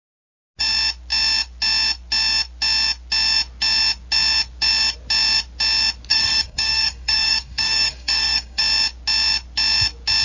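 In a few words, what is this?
alarm clock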